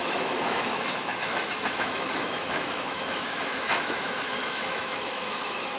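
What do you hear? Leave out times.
Freight train hauled by diesel locomotives 42107 and EL64 passing with empty ballast wagons.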